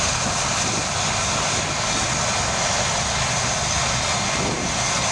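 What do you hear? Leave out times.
Avro Vulcan B.2's Rolls-Royce Olympus turbojets running steadily on the ground at a constant power setting: a dense, even rush of jet noise with a steady high whine over it.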